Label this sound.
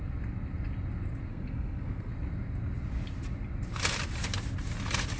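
paper bag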